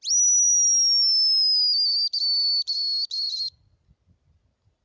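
Homemade hazel grouse call blown to imitate the hen: one long, high, thin whistle that slowly falls in pitch and breaks into a few short notes near the end, lasting about three and a half seconds.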